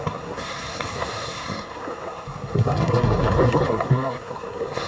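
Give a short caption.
Scuba diver breathing through a regulator underwater.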